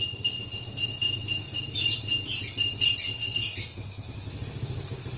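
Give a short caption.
A high, rapid chirping trill from small animals in two stretches.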